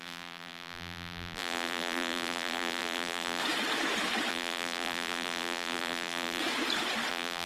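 Small brook babbling and rushing through open gaps in its snow cover, a steady sound of running water that cuts in abruptly about a second in, after a faint hiss of wind.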